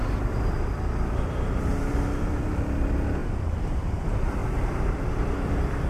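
Motorcycle on the move: wind rushing over the microphone above a steady low engine drone, with a faint engine note that rises slowly a couple of times.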